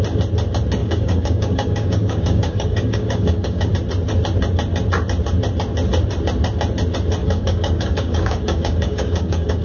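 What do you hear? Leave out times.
Steady running noise inside the cab of an ET22 electric freight locomotive under way: a continuous low drone of the machinery and wheels on the rails.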